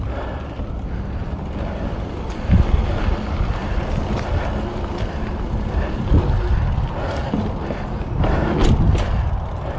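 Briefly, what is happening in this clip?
Mountain bike riding along a dirt singletrack trail: a steady rumble of tyres on dirt and rushing air, with a few sharp knocks and rattles as the bike goes over bumps.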